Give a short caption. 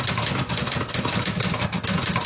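Vintage 1960s Brother Charger 11 manual portable typewriter being typed on quickly: a rapid clatter of keystrokes and typebars striking the platen.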